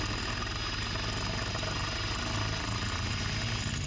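Cordless drill spinning a step bit through the sheet-steel rocker of a pickup truck, running steadily with a constant high motor whine over a fast low chatter as the bit cuts.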